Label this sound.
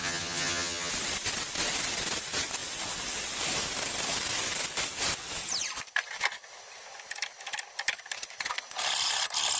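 angle grinder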